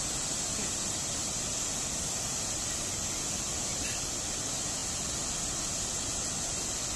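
Steady rushing roar of a large waterfall in full spate, even and unbroken, with a strong high hiss over it.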